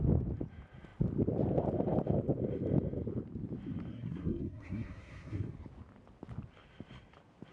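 Wind buffeting the microphone in gusts, heaviest in the first few seconds and easing off toward the end, with footsteps on paving stones underneath.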